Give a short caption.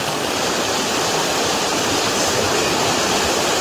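A river rushing steadily, a constant even roar of flowing water.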